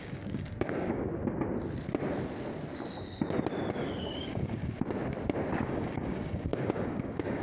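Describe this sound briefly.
Fireworks display: dense, continuous crackling and popping with bangs from the aerial bursts and fountains.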